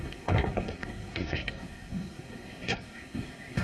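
A few sharp knocks and clicks, the loudest about half a second in, from a camera being handled and set down.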